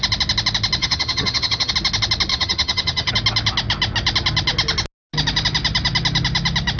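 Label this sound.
dollarbird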